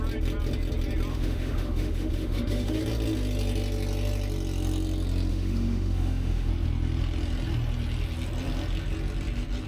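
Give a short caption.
Vintage race car engine starting.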